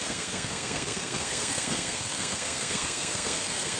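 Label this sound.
cutting torch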